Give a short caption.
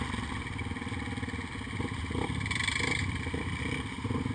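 ATV engine running as the quad rides a rutted dirt trail, its pitch rising and falling with the throttle.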